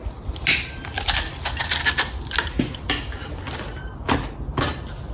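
Scattered light metallic clicks and clinks from a band-type piston ring compressor and hand tools being handled, with one sharper click a little under a second in and another near the end.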